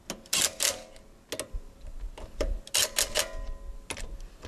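Sharp metallic clicks and clinks in small clusters as lug nuts are run down onto the wheel studs with a hand tool, a few of them ringing briefly; the clusters come about half a second in and again around three seconds in.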